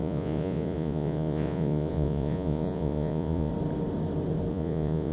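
Scissors cutting ribbon, with a series of light, sharp blade clicks and snips. Under them runs a steady low hum.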